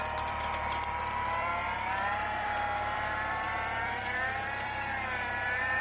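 Electric winch on a Toyota Land Cruiser whining under load as it winches the truck forward through deep mud, its high whine wavering up and down in pitch as the strain changes. The truck's engine runs low underneath.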